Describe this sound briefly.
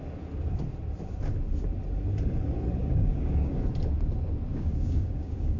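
Car being driven on city roads.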